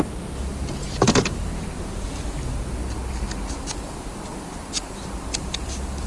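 A marker pole being worked over the side of an inflatable boat: a small knock, then a louder knock about a second in, and a few light ticks later on, over a steady low hum.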